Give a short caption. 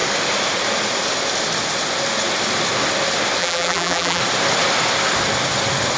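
Automatic argon arc welding torches on a column-and-boom welding manipulator, making a steady hissing crackle as they weld along a seam.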